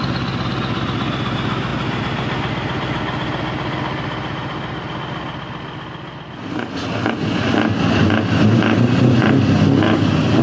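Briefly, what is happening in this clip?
Heavy truck engine running at idle.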